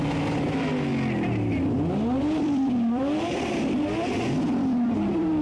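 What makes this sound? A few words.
truck engine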